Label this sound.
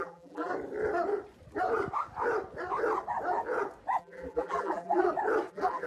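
dog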